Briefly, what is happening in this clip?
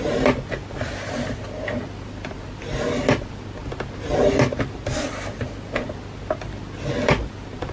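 Scoring stylus drawn along the grooves of a plastic scoring board (Vaessen Creative Score Easy) to score photo card.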